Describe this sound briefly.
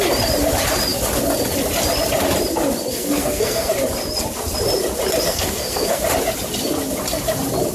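Alföldi-Körösi tumbler pigeons cooing, many low coos overlapping.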